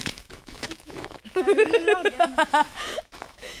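Clothing fabric rustling and rubbing against the phone's microphone, with a child's high voice in short choppy bursts for about a second in the middle.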